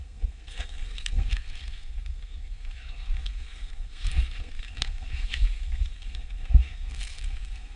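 Skis running through deep powder snow: repeated hissing swishes of snow spray as the skier turns, with scattered knocks and a constant wind rumble on the helmet-camera microphone.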